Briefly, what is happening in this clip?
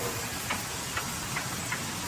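Large industrial band-saw headrig and sawmill machinery running with a steady, loud hiss.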